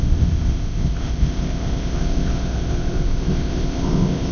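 Vehicle driving along a road: a loud, continuous, uneven low rumble of engine and road noise.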